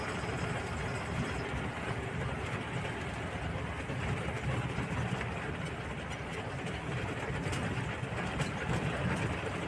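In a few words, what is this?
vehicle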